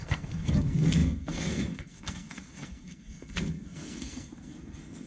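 Workshop handling noises: scattered metallic clicks and knocks of parts and tools being moved, over a low rubbing rumble that is loudest between about half a second and two seconds in.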